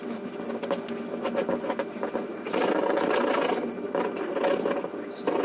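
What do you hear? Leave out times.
Sheets of paper being handled on a table: leafing through a stack of patterned papers, sliding and laying sheets down, with light rustles and taps.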